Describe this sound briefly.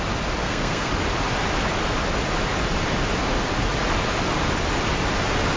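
Large waterfall in flood, heavy muddy water pouring down a rock face: a steady rushing noise that grows slightly louder.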